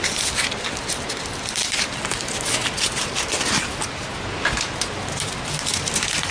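Wrapping of a small packet of Wrigley's P.K. chewing gum being torn and peeled open by hand: quiet, irregular paper crinkling and tearing, with sharper crackles about two seconds and three and a half seconds in.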